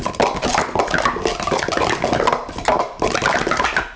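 Plastic sport stacking cups clattering as two stackers rapidly upstack and downstack them on stacking mats: a dense, loud run of quick clicks and clacks.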